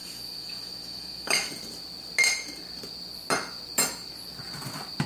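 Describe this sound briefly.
A stainless steel ladle clinking against a small glass container while stirring water into soy sauce.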